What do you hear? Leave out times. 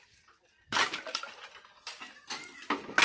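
Dry firewood sticks thrown down from a truck bed, landing on a pile of wood on the ground with several sharp wooden clattering crashes.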